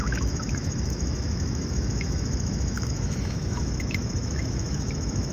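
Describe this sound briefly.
Outdoor lake ambience with a steady low rumble and a constant high-pitched drone. A scattering of faint clicks and water drips comes through as mute swans feed with their heads underwater.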